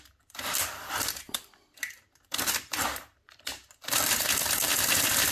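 Handheld power drill with a large 12 mm bit boring into a 3D-printed plastic hull, run in several short bursts for about four seconds, then held on steadily.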